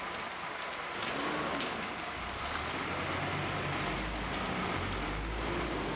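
A vehicle engine running with a low rumble that grows louder about halfway through, over a steady broad hiss.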